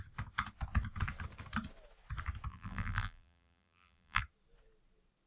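Typing on a computer keyboard: a quick run of keystrokes for about three and a half seconds as a command is entered, then a single louder key press about a second later, the Enter key.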